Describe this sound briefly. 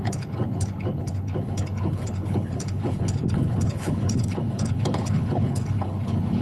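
An engine running at a steady idle, with scattered sharp clicks and knocks over it.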